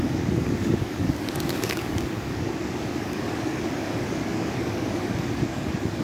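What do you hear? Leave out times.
Rough sea surf breaking on shoreline rocks, a steady rushing wash, with wind rumbling on the microphone.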